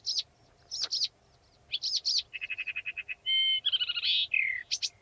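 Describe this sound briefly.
Blyth's reed warbler singing: short, sharp high-pitched notes delivered in separate clusters with pauses between them, ending in a faster, buzzier run of repeated notes.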